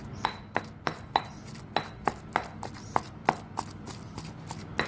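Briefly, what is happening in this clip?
Granite pestle pounding chili curry paste in a granite mortar.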